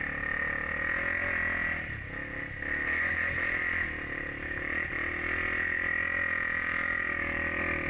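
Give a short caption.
Honda 400EX quad's single-cylinder four-stroke engine running at a fairly steady throttle, heard from a helmet-mounted camera.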